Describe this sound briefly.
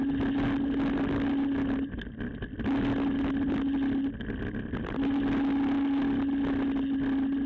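Rumble, rattle and wind noise picked up by a camera mounted on a mountain bike riding a gravel road.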